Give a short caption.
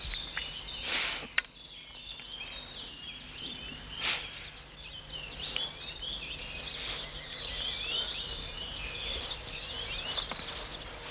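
Several small songbirds chirping and singing, many short overlapping calls, over a steady low hum.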